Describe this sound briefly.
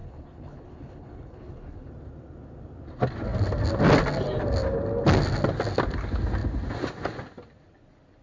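Dashcam audio from inside a moving car.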